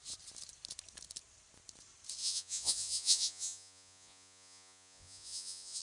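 Light scratching and rustling close to the microphone, in three short spells: near the start, around the middle, and near the end.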